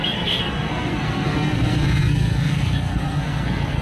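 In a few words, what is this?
car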